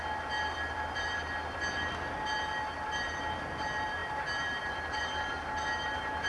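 A diesel locomotive, a Guilford GP39-2, approaches slowly over a low engine rumble, with its bell ringing about twice a second.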